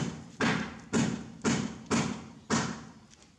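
A run of loud thuds: a softer one at the start, then six sharp ones about half a second apart, each dying away quickly.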